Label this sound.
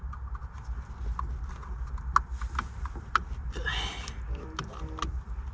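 wires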